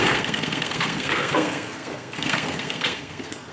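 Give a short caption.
Industrial sewing machine stitching nylon webbing onto heavy bag fabric, the needle chattering in short runs that start and stop as the strap is guided and turned.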